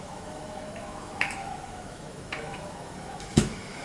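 Four sharp clicks and knocks of a small adjustable wrench and plastic BCD inflator parts being handled. The loudest, a duller knock about three and a half seconds in, is the metal wrench being set down on the table.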